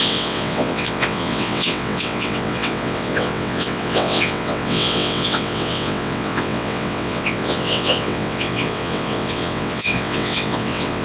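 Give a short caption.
A spoon clinking and scraping against a small glass dessert cup while scooping, heard as scattered sharp clicks.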